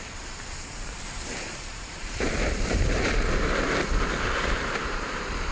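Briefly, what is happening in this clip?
Ground fountain firework (a Fire Cone) hissing steadily as it sprays sparks.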